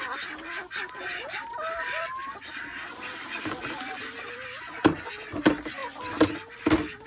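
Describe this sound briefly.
Flock of brown laying hens clucking busily as they feed.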